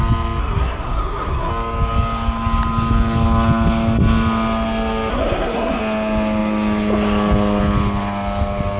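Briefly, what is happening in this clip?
Engine and propeller of a radio-controlled model tow plane flying overhead, a steady drone whose pitch slowly falls.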